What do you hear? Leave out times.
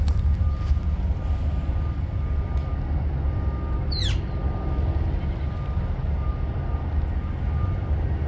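Northern flicker calling.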